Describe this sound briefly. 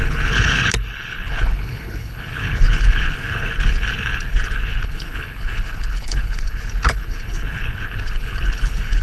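Wind rushing over a helmet-mounted camera's microphone and the bike rattling over a dirt trail during a fast mountain-bike descent.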